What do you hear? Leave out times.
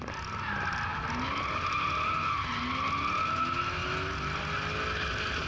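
The swapped-in BMW M60B40 4.0-litre V8 of an E30 Touring revs up and down through its homemade stainless-steel exhaust while the tyres squeal in long drifts, heard from inside the car.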